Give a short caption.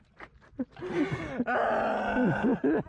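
Wordless excited cries and groans of relief: a string of short yells rising and falling in pitch.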